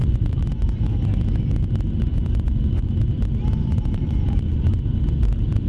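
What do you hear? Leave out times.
Boeing 737-700 cabin noise from a window seat over the wing in flight: the CFM56 engines and the airflow make a loud, steady rumble with a few faint, steady whining tones above it.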